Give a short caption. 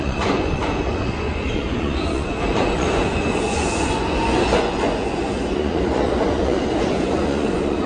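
New York City subway train pulling into an underground station, its cars rumbling past along the platform as it slows, with a steady high wheel squeal over the running noise.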